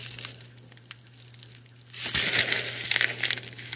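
Plastic packing wrap crinkling as a small wrapped packet is handled. It starts about halfway through, after a quiet stretch with a few faint ticks.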